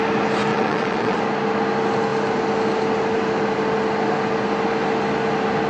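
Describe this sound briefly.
Steady rushing noise under a constant droning hum: the running engines and pumps of airport fire trucks and the blaze of a burning airliner. Two faint clicks come early and late.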